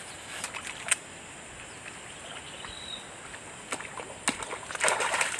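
Outdoor ambience by a small stream: a steady high insect drone, with scattered small clicks and a brief rush of noise near the end.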